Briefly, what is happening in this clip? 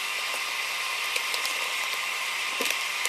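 A few faint, scattered clicks and taps of a small screwdriver and fingers on a netbook's plastic bottom cover as it is screwed back on, over a steady background hum.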